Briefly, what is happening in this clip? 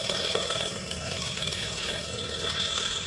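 Pegas scroll saw running steadily, its No. 3 reverse-tooth blade cutting through a thin wooden key fob blank.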